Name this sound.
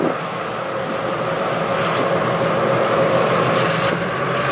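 diesel locomotive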